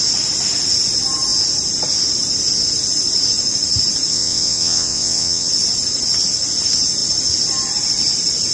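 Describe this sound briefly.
Steady insect chorus, a dense high-pitched trilling of crickets that never lets up, with a few faint short calls now and then.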